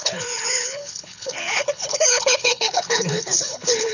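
A small child's high-pitched voice, wordless vocalizing that wavers up and down in pitch, in fits through the whole stretch.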